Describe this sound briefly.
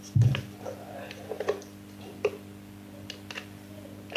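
Handling noise from a Pepe Jeans Bluetooth speaker and a charging cable: scattered clicks, taps and scrapes as the plug is fumbled at the charging port, which is hard to get in.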